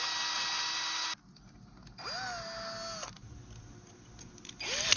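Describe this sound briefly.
Cordless drill boring a hole through a metal bracket.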